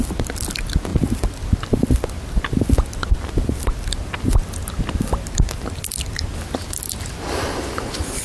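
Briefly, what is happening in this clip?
Close-miked ASMR mouth sounds: small wet lip clicks and smacks of lips pressed together over fresh lipstick.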